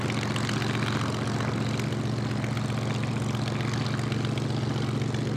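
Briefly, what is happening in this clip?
Supermarine Spitfire's Rolls-Royce Merlin V12 engine starting.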